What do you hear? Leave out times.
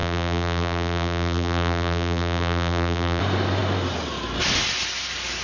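Truck-mounted borewell drilling rig running steadily under load, its engine and air compressor driving the drill and blowing dust and cuttings out of the hole.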